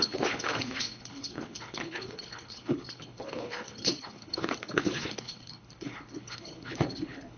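A dog makes short, wavering cries while playing with a ball, among scattered knocks and rustles.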